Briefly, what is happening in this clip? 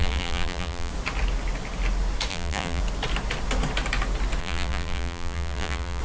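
Typing on a computer keyboard: quick, irregular key clicks as a line of code is entered, over a steady low hum.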